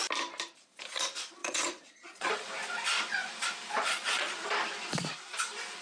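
Wooden slats and boards clacking and knocking as they are handled, then two sharp bangs about a second apart near the end from a pneumatic brad nailer firing into the wood.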